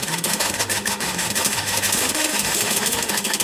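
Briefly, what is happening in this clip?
Wire whisk beating a chocolate milk filling in a metal saucepan, a rapid, continuous stream of clicks and scrapes against the pot as the filling cooks and thickens.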